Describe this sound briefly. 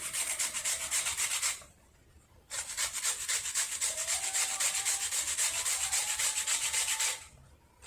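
A peeled potato grated on a flat metal hand grater: rapid, even rasping strokes in three runs.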